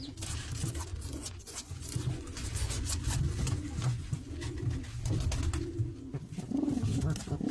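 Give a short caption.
Turkish tumbler pigeons cooing over and over in a small loft pen.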